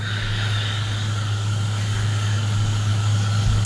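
A steady low hum with a faint hiss over it, the background noise of the recording.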